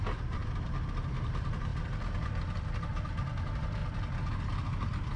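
Twin Yamaha 40 outboard motors running steadily, pushing the boat along.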